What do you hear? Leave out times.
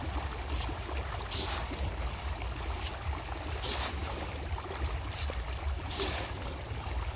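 Many fish splashing and churning at the water's surface as they feed.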